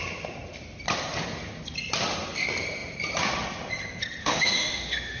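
Badminton rally: rackets striking the shuttlecock about once a second, the hardest hit near the end, with shoes squeaking on the court between hits.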